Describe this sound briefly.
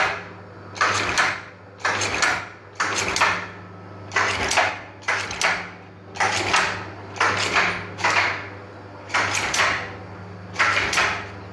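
Brush tufting machine inserting bristle tufts into a wooden brush block.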